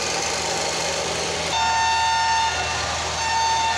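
Two departure whistle blasts from the train: a steady tone about a second long, then a shorter one. They sound over the steady hum of the waiting train's diesel engine.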